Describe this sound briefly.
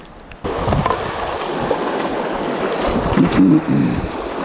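Shallow, stony river water rushing and splashing close to the microphone as someone wades across on foot.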